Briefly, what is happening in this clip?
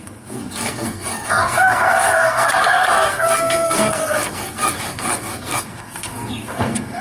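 Roosters crowing several times, with long drawn-out calls, and a few sharp knocks.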